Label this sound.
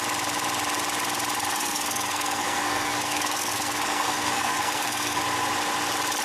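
belt sander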